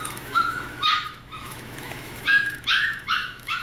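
High-pitched puppy yaps: two single yaps in the first second or so, then a quick run of about six at roughly three a second from halfway through.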